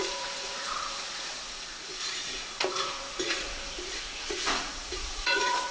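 A metal utensil clinking against a metal cooking vessel: four sharp clinks, most of them ringing on for about a second, with lighter tapping between.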